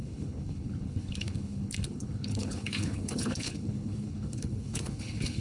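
Scattered sharp clicks and wet ticks from a spinning rod and reel being worked, and from the water, as a fish is hooked and pulls the rod over, with a steady low rumble underneath.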